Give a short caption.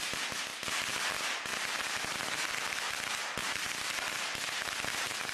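A 1000-shot firecracker string going off.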